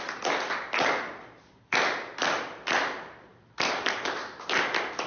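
A small congregation applauding with scattered, uneven hand claps. Each clap echoes and fades in the church.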